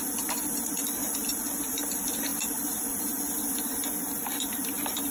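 Coca-Cola fizzing and crackling with many small scattered pops as welder current is passed through it for electrolysis, bubbling busily at the electrodes, over a steady electrical hum.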